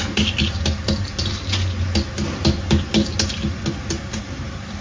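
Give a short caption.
Hard-boiled egg being peeled by hand over a saucepan of water: eggshell crackling and crinkling between the fingers, with scattered small clicks and drips.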